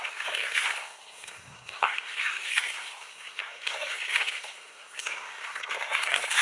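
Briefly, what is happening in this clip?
Hands scooping and splashing shallow stream water, in irregular bursts of splashing and dripping as a man washes his face.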